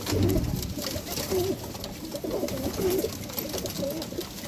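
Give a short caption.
Birmingham Roller pigeons cooing continuously while they feed, with scattered sharp clicks of beaks pecking grain on a wooden feed tray. A few low thumps.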